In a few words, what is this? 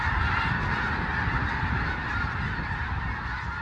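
snow goose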